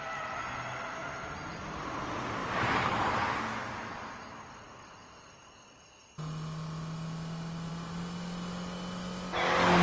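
Cars speeding past. A rush of engine and tyre noise swells and fades about two and a half to three and a half seconds in. After a sudden cut, a steady engine drone runs, and a second car rushes past, loudest about nine and a half seconds in.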